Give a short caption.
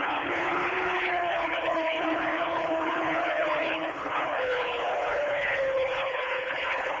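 Formula One race cars passing one after another through a corner, several engine notes overlapping. Each note rises and falls as the cars brake, change gear and accelerate away.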